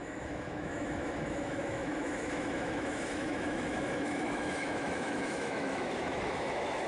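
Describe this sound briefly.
A British Rail Class 92 electric locomotive hauling a freight train approaches and passes at speed.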